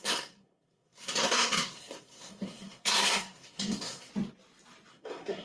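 A toddler slurping and sucking food into her mouth from training chopsticks: a few short, noisy slurps, the loudest about two and a half seconds in.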